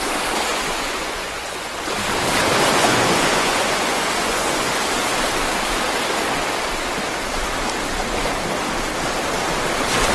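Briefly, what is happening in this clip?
Small waves washing onto a sandy, rocky shore.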